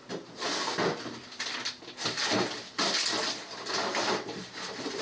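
Knocks, clatter and rustling of packages and containers being handled at an open refrigerator, with a sharp knock about a second in and a longer rustle about three seconds in.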